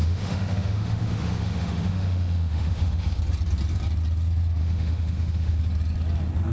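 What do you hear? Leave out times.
Chevrolet Chevelle's engine running close by with a deep, steady rumble, its pitch rising and falling slightly now and then as it is revved lightly.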